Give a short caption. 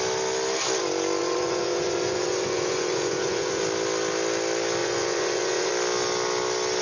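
Small dirt bike engine running hard at speed.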